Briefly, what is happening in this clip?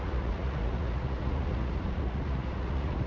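Steady road noise of a car driving in the rain: a low rumble with the hiss of tyres on a wet road.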